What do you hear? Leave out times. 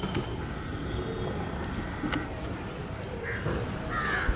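Birds calling.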